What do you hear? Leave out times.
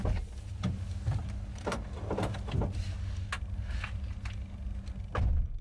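Car cabin with the engine idling: a steady low hum under scattered knocks, rustles and handling noises.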